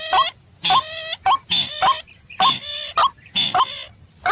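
Bird-lure recording of white-breasted waterhen and crake calls: short, nasal, hooked calls repeated rapidly, two to three a second, over a thin steady high tone.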